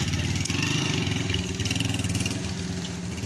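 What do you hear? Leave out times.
Motorcycle engines running amid street traffic, a dense low pulsing rumble.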